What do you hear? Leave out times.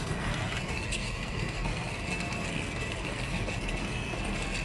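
Silo unloader machinery running with a steady mechanical hum.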